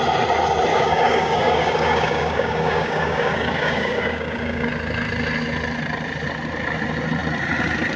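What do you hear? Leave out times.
Helicopter flying overhead and circling.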